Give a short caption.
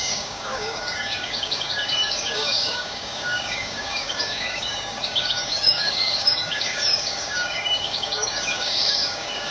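New Zealand bellbirds singing in a dense, overlapping chorus of chirps and trills, with short clear held notes beneath.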